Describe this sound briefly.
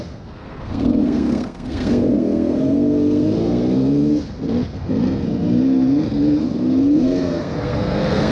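Enduro dirt bike engine ridden hard, its note climbing in pitch again and again as it is revved through the gears, with brief drops each time the throttle is shut off.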